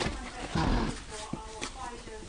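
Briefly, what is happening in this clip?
Cardboard shipping box being handled and unpacked by hand: repeated knocks and scrapes of cardboard, with rustling of packing paper.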